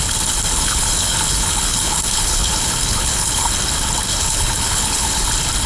hydrophone recording of a water fountain
20 February 2010, ~14:00